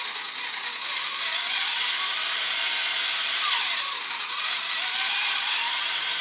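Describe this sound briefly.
Small motorised can opener running on a can with a steady mechanical whirr of its gear drive. The pitch wavers and the sound dips briefly a few times. The opener is failing to cut the lid open.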